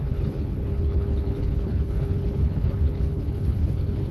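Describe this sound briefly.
Steady road and engine noise heard inside a moving vehicle's cab: a continuous low rumble with a constant hum over it.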